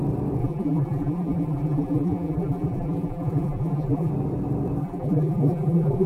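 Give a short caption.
Airbus A321 jet engines idling as the airliner taxis, heard inside the cabin.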